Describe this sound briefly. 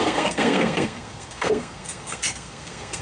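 Metal scissors snipping and scraping at the taped seams of a cardboard toy box.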